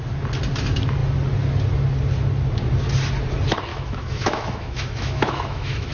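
A few sharp separate taps of a tennis ball bounced on a clay court between points, over a low steady background hum.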